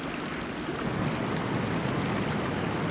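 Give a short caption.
Small forest stream running, a steady rush of water.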